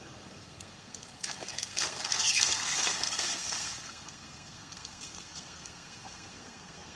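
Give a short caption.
Steady rain falling on pooled water and wet stone.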